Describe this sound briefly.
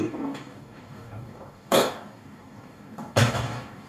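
Kitchen clatter: a series of sharp knocks and clanks.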